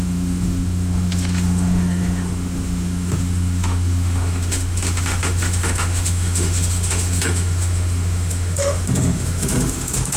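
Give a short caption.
Ferry's engine running with a loud, steady low drone.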